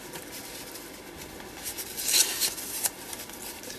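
Soft rustling of torn paper pieces being slid and pressed flat by hand on a journal page, with a brief louder rustle about two and a half seconds in and a light tap just after.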